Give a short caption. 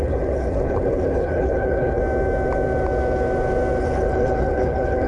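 Wind rush and rolling noise from riding an e-bike, with the electric motor's steady whine slowly dropping in pitch as the bike eases off.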